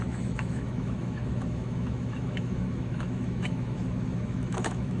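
Light clicks and paper handling as punched planner pages are fitted into a planner's binding, a few sparse ticks with a sharper one near the end, over a steady low hum.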